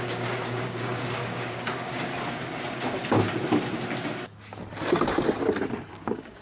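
Electric garage door opener running with a steady hum as the sectional door rises, cutting off about four and a half seconds in, with a knock shortly before. Scattered knocks and rustling follow as things in the garage are handled.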